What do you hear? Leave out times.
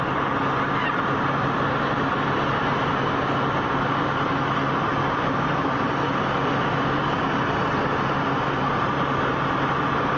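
Helicopter turbine and rotor noise heard from inside the cabin in flight: a loud, steady drone with a constant low hum.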